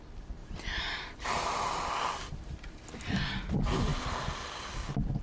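Several long, breathy puffs of air as a person blows on wet pour paint to push it across the canvas, with a soft knock about three and a half seconds in.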